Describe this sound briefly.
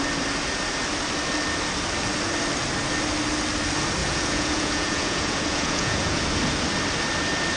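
Steady rush of falling water from a tiered marble ablution fountain (şadırvan), an even hiss with no breaks.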